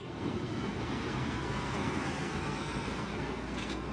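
Heavy trucks running, a steady rumble of engines and road noise.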